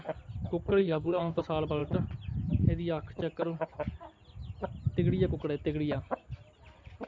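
Chickens clucking in quick, repeated short calls.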